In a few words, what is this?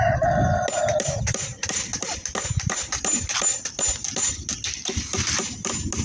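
rooster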